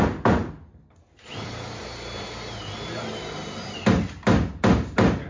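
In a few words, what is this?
hammer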